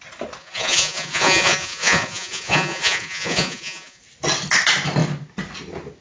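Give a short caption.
Footsteps and scuffing on a debris-littered wooden floor: a dense stretch of crunching, scraping and knocking.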